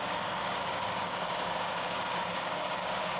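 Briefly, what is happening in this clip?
Diesel-powered crawler sideboom pipelayers and other heavy pipeline machinery running.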